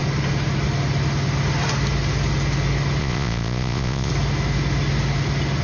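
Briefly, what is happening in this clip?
Steady low machine hum, with a few brief faint rasps over it.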